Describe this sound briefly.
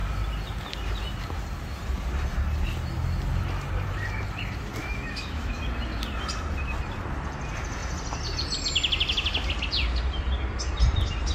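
Outdoor ambience of birds chirping and trilling over a steady low rumble.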